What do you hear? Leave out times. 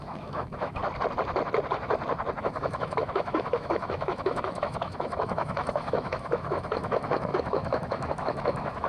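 Spinning reel cranked fast and steadily during a jigging retrieve: a rapid, even run of ticking and whirring from the reel's gears and line.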